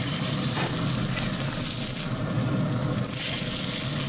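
Bone-in ribeye steak searing in a hot cast-iron skillet of butter with garlic and thyme, sizzling steadily.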